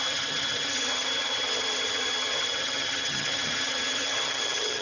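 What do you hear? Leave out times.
Belt grinder running with a steady motor whine, a small metal fitting pressed against the belt in repeated passes, each pass a burst of hissing grind.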